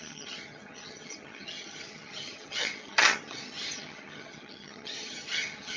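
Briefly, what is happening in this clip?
Short parrot cheeps and squawks, about a dozen, scattered unevenly.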